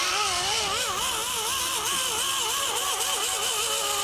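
Zip-line pulley running along a steel cable: a steady high whir over rushing noise, with a lower tone that wavers up and down about three times a second, fading near the end as the ride slows.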